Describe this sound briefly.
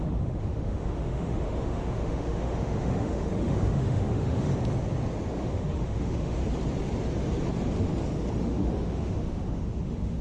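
Wind buffeting the microphone over sea surf washing against breakwater rocks, a steady rushing with a low rumble.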